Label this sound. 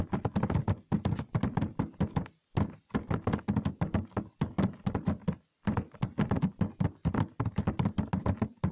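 knocking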